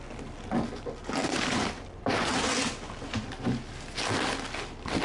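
Clear plastic protective wrap crinkling as it is pulled off a resin 3D printer's tinted UV cover, in several irregular bursts with short quiet gaps between.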